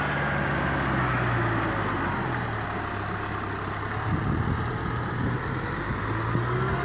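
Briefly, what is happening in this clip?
Kubota M6040 SU tractor's four-cylinder diesel engine running under load while it pulls a rotary tiller through paddy mud, its note rising and falling.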